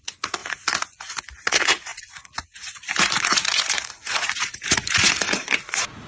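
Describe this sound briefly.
Slime being squeezed and pressed by hand, a run of crackles and pops.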